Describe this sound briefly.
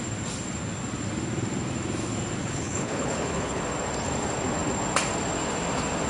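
Steady outdoor background noise, a low even rumble with a constant thin high-pitched tone over it.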